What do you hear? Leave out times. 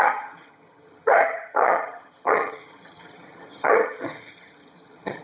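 Irish Wolfhound puppy barking.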